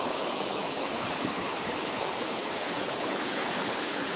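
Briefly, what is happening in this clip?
Steady rush of water: spray thrown up by a car driving through deep floodwater, and a flooded river running fast beside the road, with some wind noise on the microphone.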